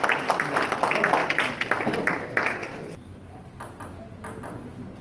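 Celluloid-type table tennis ball struck back and forth in a fast rally: sharp clicks of ball on bat and table, about two a second. A hall crowd's chatter underneath dies away about three seconds in, leaving fainter ball clicks.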